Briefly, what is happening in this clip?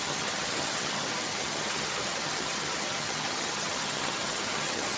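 Waterfall tumbling down a tiered rock face: a steady, full rush of falling and splashing water.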